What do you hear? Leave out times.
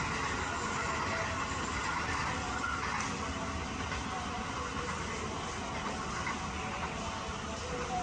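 Electric commuter train, a Tokyo Metro 6000-series EMU, accelerating along the platform.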